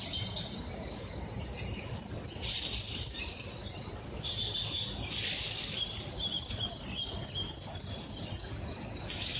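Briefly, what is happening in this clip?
Insects trilling.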